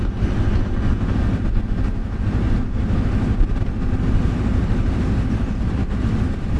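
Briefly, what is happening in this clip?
Loud, steady low rumble of a riverboat's engine running while under way.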